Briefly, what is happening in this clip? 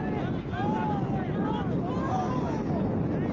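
Wind buffeting the microphone in a steady rumble.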